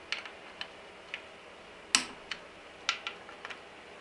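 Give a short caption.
Torque wrench and socket clicking on timing-cover bolts as they are torqued down.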